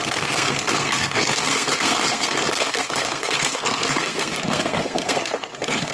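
A foil snack-chip bag crinkling and rustling as a hand rummages in it to pull out a chip.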